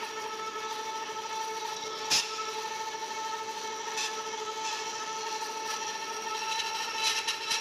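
1940 DoAll V-26 vertical band saw sawing through metal bar stock, running with a steady whine. There is a sharp click about two seconds in, and the cutting grows louder and rougher over the last two seconds.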